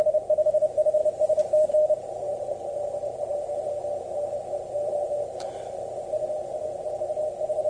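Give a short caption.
Morse code (CW) heard through an Icom IC-7300 on the 20-metre band: a keyed tone of one steady pitch over narrow-filtered band hiss.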